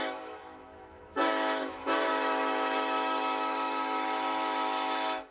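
Train horn sounding a steady chord in three blasts: a long blast that ends about half a second in, a short blast around one and a half seconds in, then a second long blast that stops just before the end.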